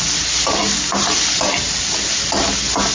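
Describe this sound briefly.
Small river shrimp stir-fried over high heat in a metal wok: a steady sizzle, with the metal spatula scraping and knocking against the pan again and again.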